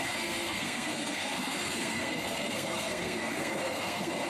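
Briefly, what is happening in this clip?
Putri Deli passenger train coaches rolling past close by: a steady, loud rumble of steel wheels on the rails.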